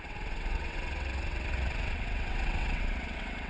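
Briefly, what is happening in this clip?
Indoor go-kart engine running, heard from the driver's seat, its pitch rising and falling again and again as the kart speeds up and slows through the corners, over a heavy low rumble.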